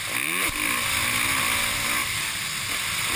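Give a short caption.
Motocross dirt bike engine revving hard and backing off over and over.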